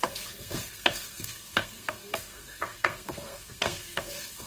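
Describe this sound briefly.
Onion frying in hot oil in a pan, sizzling steadily while it is stirred.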